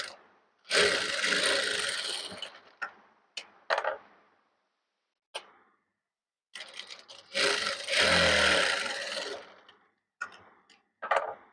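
Electric sewing machine stitching a seam joining two fabric pieces, in two runs of about two seconds each. Short clicks and knocks come between and after the runs as the fabric is stopped and repositioned.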